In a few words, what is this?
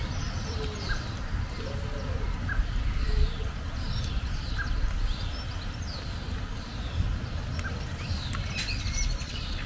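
thunder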